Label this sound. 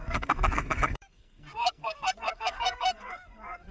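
goose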